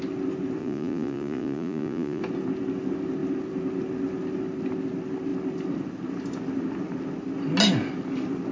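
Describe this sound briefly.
A metal spoon clinking now and then against a ceramic bowl and plate while soup and chicken are served.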